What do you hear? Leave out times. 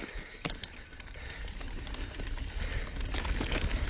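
Knolly Fugitive mountain bike riding down a dirt forest trail: tyres rolling over dirt and roots, with the bike rattling and clicking over bumps and a low rumble of wind on the camera microphone.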